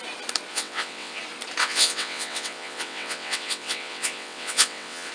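Pages of an oracle-card guidebook being leafed through: faint, irregular paper flicks and ticks.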